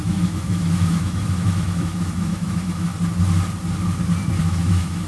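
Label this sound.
locomotive engine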